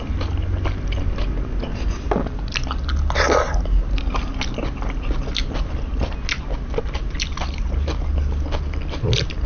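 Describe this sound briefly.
Close-miked chewing and biting of food, a continuous run of small wet mouth clicks.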